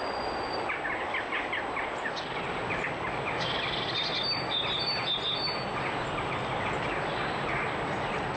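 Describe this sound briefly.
Songbirds singing and chirping over a steady hiss.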